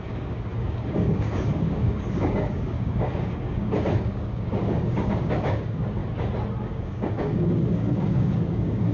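Meitetsu electric commuter train running, heard from inside the front car: a steady low rumble of wheels on rail, with a series of sharp clacks as the wheels cross rail joints and the points of a junction.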